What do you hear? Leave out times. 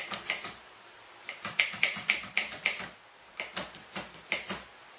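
A bar clamp being ratcheted tight across a wooden frame, its mechanism giving runs of sharp, quick clicks in three bursts.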